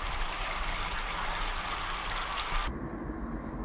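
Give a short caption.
Outdoor ambience.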